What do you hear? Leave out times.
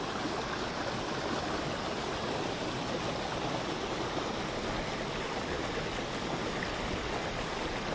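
Water of a rocky mountain stream running over stones and small cascades.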